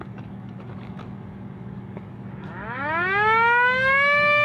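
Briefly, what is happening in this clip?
Hand-crank siren being cranked.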